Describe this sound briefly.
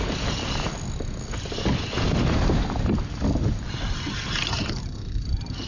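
Rustling and rubbing of clothing and gear against a plastic fishing kayak while the angler moves and handles his rod, with water and wind noise around the hull.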